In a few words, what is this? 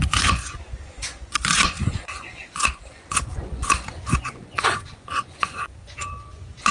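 knife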